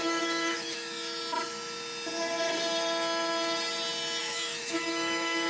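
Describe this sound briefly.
Cordless oscillating multi-tool cutting slots in drywall, its buzz breaking off and starting again between cuts, over the steady whine of a Milwaukee Packout wet/dry vacuum drawing air through the Air-Tip dust collector.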